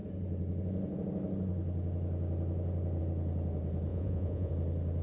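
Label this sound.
car engine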